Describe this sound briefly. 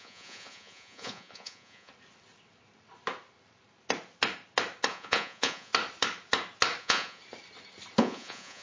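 Hand work on the Yamaha YZF600 engine's starter clutch and gears: light handling clicks of the parts.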